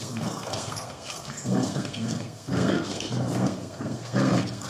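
Gordon setter puppies wrestling in play, giving a run of short growls and yaps, with claws clicking on a tiled floor.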